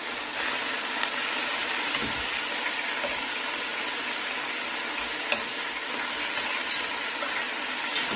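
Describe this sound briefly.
Marinated chicken pieces sizzling steadily as they are stir-fried in hot oil and caramelized sugar in a stone-coated pan. Chopsticks turn them, and there are a few sharp clicks.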